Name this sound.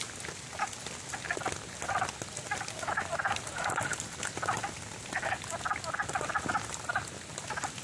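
frog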